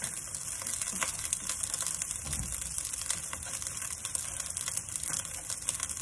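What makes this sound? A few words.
stir-frying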